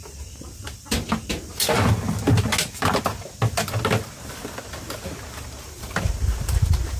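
Hard plastic objects knocking and clattering together as they are pulled and shifted in a pile of junk: a quick run of sharp knocks in the first half, then quieter handling.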